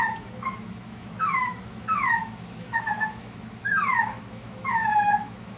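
Boston Terrier puppy whimpering to get into the bathtub: a string of short high whines, each falling in pitch, about one a second.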